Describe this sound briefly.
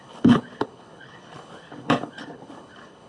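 Irregular sharp knocks and taps, about eight of them, from hands working a plastic bottle and craft materials on a table.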